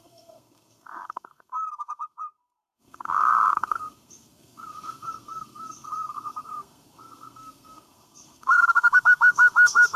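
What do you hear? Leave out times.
Zebra doves (perkutut) calling.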